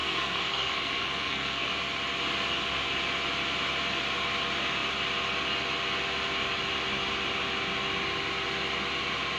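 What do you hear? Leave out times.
Sawmill band saw running steadily without cutting, a constant machine hum and hiss with a few steady tones.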